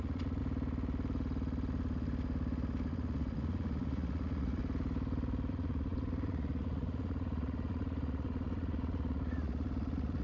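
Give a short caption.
Honda XR650R dirt bike's big single-cylinder four-stroke engine idling steadily while the bike stands still.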